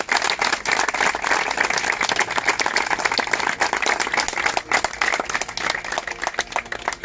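A small crowd of people clapping their hands in applause, a dense patter of claps that thins out near the end.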